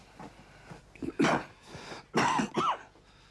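A person coughing: one short cough about one and a half seconds in, then a longer coughing bout about a second later, and another cough starting near the end.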